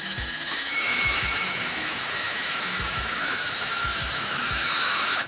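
Ryobi 18V brushless 6½-inch cordless circular saw spinning up and cutting through thick softwood and plywood, with a loud even cutting noise and a faint motor whine. The blade slows slightly as it meets the wood. The sound cuts off suddenly about five seconds in: the saw bogged down before it got all the way through.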